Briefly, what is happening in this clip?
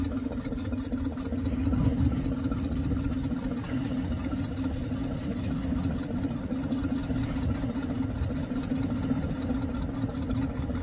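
An engine idling steadily, a low, even hum that does not rise or fall.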